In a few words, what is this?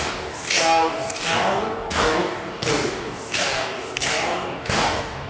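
body percussion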